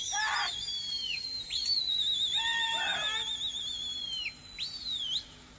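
Loud human whistling: several long, warbling trilled notes with swooping rises and drops, stopping about two-thirds in. It is a pigeon flyer whistling to his flock as it circles overhead.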